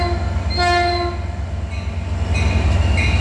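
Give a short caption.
Caltrain diesel locomotive approaching and passing at close range, its engine a steady low rumble under repeated horn blasts.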